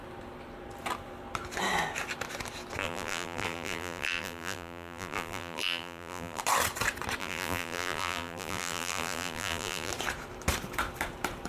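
Hands handling a perfume box and its bottle: a faint, irregular scatter of short rustles and clicks of packaging, starting about a second in.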